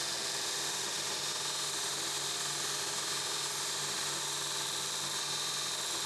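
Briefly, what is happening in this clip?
2x42 belt grinder running, its abrasive belt grinding a flat metal bar held on the work rest: a steady hiss of belt on metal over the motor's hum, swelling slightly now and then.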